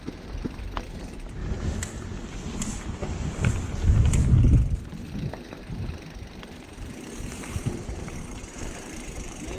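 Mountain bike rolling along a dirt singletrack, heard from a camera on the bike: a steady low rumble of tyres and wind with scattered clicks and rattles, swelling louder for about a second around three and a half seconds in.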